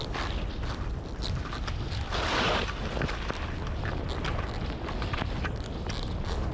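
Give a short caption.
Wind buffeting the microphone of a skier's camera during a downhill run, a steady rumble over the hiss of skis sliding on snow.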